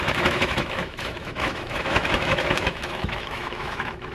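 Crushed golden Oreo crumbs pouring out of a plastic zip-top bag into a glass bowl: a dense stream of small ticks and rustling that thins out near the end.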